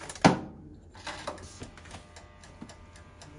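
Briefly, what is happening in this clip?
Kitchen handling sounds: scattered clicks and knocks of a slotted turner and a pan.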